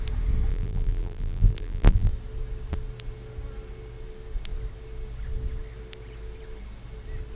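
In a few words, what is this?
bird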